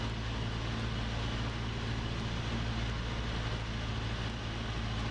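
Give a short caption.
Cessna 172P's four-cylinder Lycoming engine and propeller running steadily on final approach, heard inside the cockpit as an even low hum under a constant hiss of rushing air.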